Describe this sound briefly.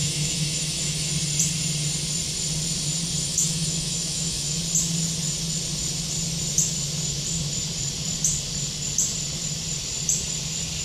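Outdoor ambience.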